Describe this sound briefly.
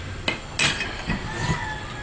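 Dishes and spoons clinking and knocking on a table during a meal: about five sharp knocks spread out, with quieter clatter between.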